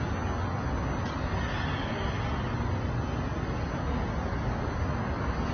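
A steady low background rumble with a hiss on top and no distinct events.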